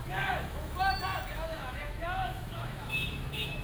新竹果菜批發市場, Hsinchu City - wholesale market
Vegetable and fruit wholesale market